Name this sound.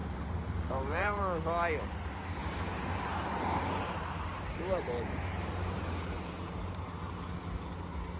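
traffic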